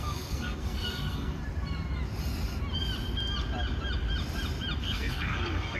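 Small songbirds chirping and singing, with many quick high calls and short trills, over a low background rumble.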